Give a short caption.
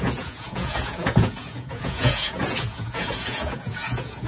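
Metal bench hand plane smoothing the edge of a softwood board. It is a steady run of short, rasping cutting strokes, each peeling off a shaving.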